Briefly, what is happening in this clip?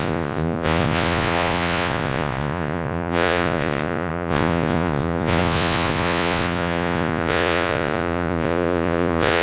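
Aerial bombs exploding.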